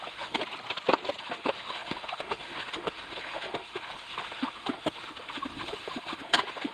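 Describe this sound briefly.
Kitchen tap running into the sink while dishes are washed and rinsed, with frequent clinks and knocks of plates and bowls.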